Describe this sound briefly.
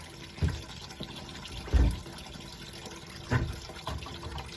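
Water splashing from a drain pipe into a bucket, with a few sharp knocks as a quarter-inch drain cable is fed in by hand.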